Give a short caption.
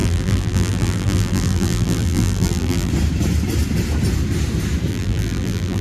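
CSX freight train cars rolling past on the rails.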